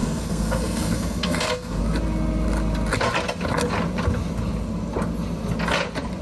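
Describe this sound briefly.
JCB backhoe loader's diesel engine running steadily under load as the backhoe digs into a hillside, with scattered sharp knocks and cracks as the bucket tears through soil and tree roots.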